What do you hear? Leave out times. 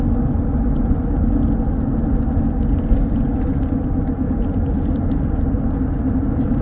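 Steady rumble of road and engine noise inside the cabin of a moving car.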